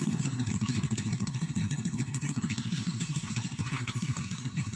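Small motorcycle engine running steadily at low revs, an even rapid putter that eases off slightly in loudness as the bike crawls across the bridge planks.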